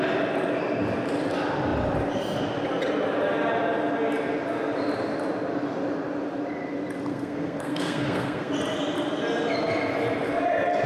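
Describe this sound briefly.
Voices echoing in a large hall, with occasional short clicks of a table tennis ball striking bats and the table during a doubles rally.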